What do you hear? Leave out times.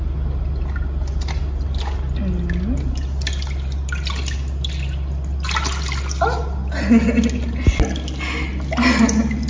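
Water splashing and dripping in a plastic basin as a baby monkey is moved about in it by hand, over a steady low hum.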